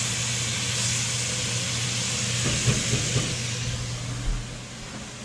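Chopped vegetables sizzling in an enamelled cast-iron Dutch oven on a gas burner, a steady hiss, with a few light knocks from the stirring spoon about three seconds in. The hiss drops off about four and a half seconds in.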